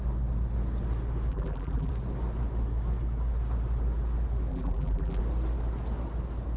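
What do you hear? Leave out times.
Steady wind buffeting the microphone, with sea surf washing against the tetrapods and a steady low hum underneath.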